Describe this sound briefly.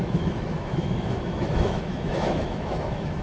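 Express train running over a long river bridge, heard from an open coach door.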